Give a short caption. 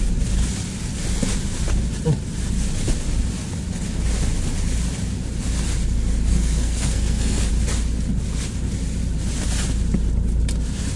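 Black plastic bubble wrap rustling and crinkling as it is handled and wrapped around a cardboard box, with many small sharp crackles, over a steady low hum.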